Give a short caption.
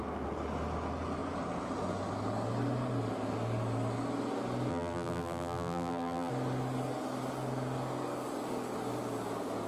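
International Harvester tractor's diesel engine working hard under full load as it drags a pulling sled.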